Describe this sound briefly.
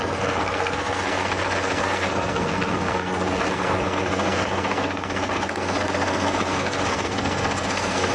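Helicopter flying with a rooftop HVAC unit slung on a long line.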